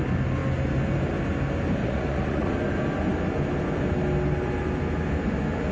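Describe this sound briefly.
Duewag B80D light-rail car running along the track, heard from inside: a steady rumble of wheels and running gear with faint whining tones that rise and fall in pitch.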